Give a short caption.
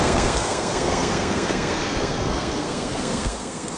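Whitewater rushing and splashing close around a kayak running a rapid, heard from a helmet camera with wind buffeting the microphone.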